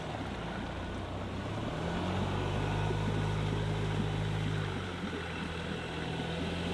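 Ford Ranger pickup's engine running under load as the truck wades through river water up to its number plate; the engine note rises about one and a half seconds in and drops back about four and a half seconds in, over a steady wash of water noise.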